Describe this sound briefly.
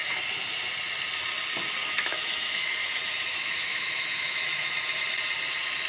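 Car engine idling with the air conditioning on, giving a steady grinding whine with hiss from the engine bay, the fault being looked for.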